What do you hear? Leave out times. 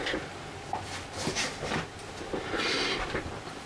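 Small metallic clicks and taps as a lock is taken apart by hand: the brass plug, pins and tweezers being handled and set down on a rubber mat.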